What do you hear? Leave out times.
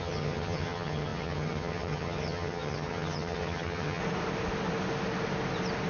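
Bush ambience.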